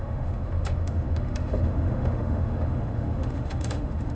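A few faint small metallic clicks as a washer and nut are handled and started by hand onto a mud-flap mounting bolt, over a steady low rumble.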